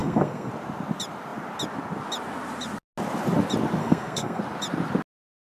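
Prairie dog calling: short, high barking chirps every half second to a second over lower, rougher calls, breaking off shortly before the end.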